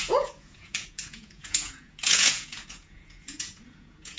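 Printed wrapping on a plastic toy egg crinkling and tearing as it is peeled off by hand, in about half a dozen short crackles with quiet gaps between them.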